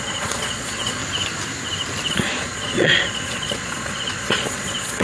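Crickets chirping steadily in short, evenly repeated high chirps. A brief soft sound comes about three seconds in, and a single sharp click near the end is the loudest thing heard.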